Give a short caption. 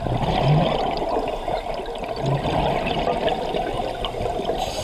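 A scuba diver breathing underwater through a regulator.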